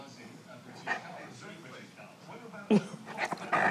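Great Dane puppy giving one short, loud bark about three seconds in, with quieter whimpering noises around it.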